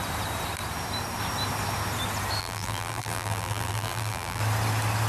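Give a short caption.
Outdoor field ambience.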